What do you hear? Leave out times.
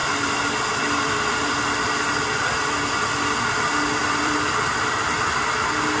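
Flow bench pulling air through a port of a Ford 302 tunnel port race cylinder head, its vacuum motors making a loud, steady rushing roar like a vacuum cleaner on steroids.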